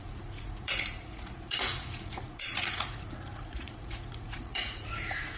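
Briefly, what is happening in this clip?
A metal spoon stirs and scrapes a wet pork filling in a ceramic bowl, clinking against the bowl's side at irregular intervals.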